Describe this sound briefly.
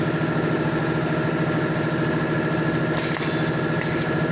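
Automatic-feed riveting machine running with a steady multi-tone hum.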